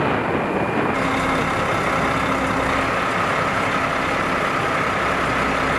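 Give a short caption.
Heavy military truck engine running steadily. It starts as a rumbling, wind-blown noise.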